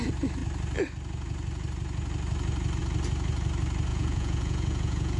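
Truck engine idling with a steady low throb. A single sharp knock about half a second in.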